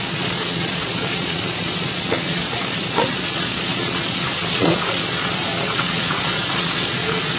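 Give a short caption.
Gravy sizzling steadily in a skillet of oil-and-butter roux with milk just added, with a few light clicks from a utensil against the pan.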